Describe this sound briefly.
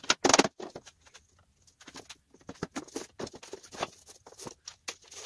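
Wooden drawer parts and panel stock handled on a workbench: irregular knocks, taps and scraping, with a few sharp louder knocks.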